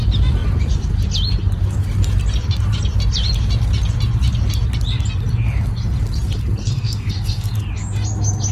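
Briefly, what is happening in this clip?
Mixed aviary finches chirping: many short high calls and a few gliding notes, scattered irregularly, over a steady low rumble.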